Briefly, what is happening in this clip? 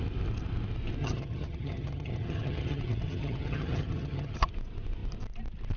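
Four-wheel-drive vehicle crawling down a steep, rutted dirt track, heard from inside the cabin.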